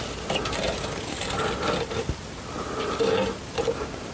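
Old fibreglass rope gasket being peeled off a wood stove door, making faint, irregular scratching and crackling as it tears away from its adhesive.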